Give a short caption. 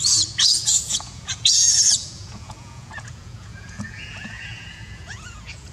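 Baby macaque crying.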